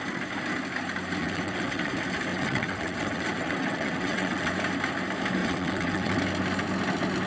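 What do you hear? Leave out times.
Rice combine harvester at work: its diesel engine runs steadily with a low, even hum under the broad noise of the cutter and threshing drum.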